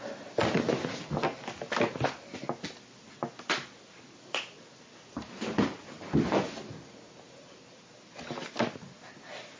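Scattered knocks, thumps and rustles from children moving about on a couch and close to the microphone, thickest in the first half and again once near the end.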